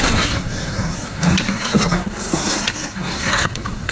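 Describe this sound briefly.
Shovel digging in wet tidal mud and gravel, with wellington boots stepping in it: irregular scrapes, clicks and squelches over a low rumble of wind on the microphone.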